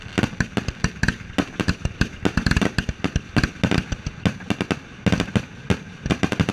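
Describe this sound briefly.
Fireworks going off. There are three long whistles, each falling in pitch.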